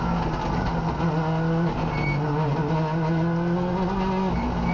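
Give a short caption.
Rally car engine heard from inside the cockpit, driven hard: the pitch climbs steeply through each gear and drops at every shift and braking, over and over. A few short high chirps cut in now and then.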